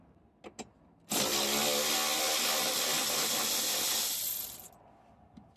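Cordless power ratchet running for about three seconds, spinning out a bolt from the battery hold-down bracket. A few light clicks come just before it.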